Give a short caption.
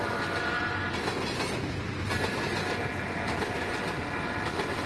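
Diesel locomotive air horn sounding a multi-note chord in long blasts.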